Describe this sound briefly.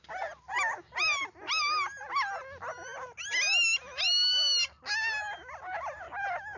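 A litter of young puppies whimpering and whining together: many short, overlapping high whines that rise and fall.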